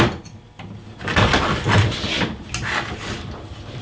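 Handling sounds from multimeter test leads being set on the terminals of a moulded case circuit breaker during a continuity check: a sharp click just after the start, then about a second of scraping and knocking, and a few lighter knocks after.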